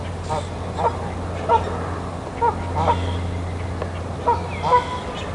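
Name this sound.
goose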